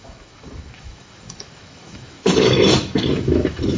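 Courtroom room noise with faint shuffling as people move about, then a sudden louder clatter and scrape about two and a half seconds in, followed by irregular knocks and footsteps.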